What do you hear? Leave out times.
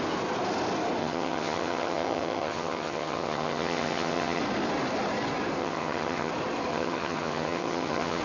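Freight train cars rolling steadily past close by: wheels clacking over the rail joints amid a continuous loud rumble, with a thin, steady squeal running over it.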